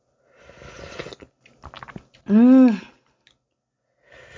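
A person sipping and slurping spicy stew broth from a spoon, with small wet mouth clicks and chewing sounds. About halfway through there is a short hummed vocal 'mm', rising then falling in pitch, the loudest sound.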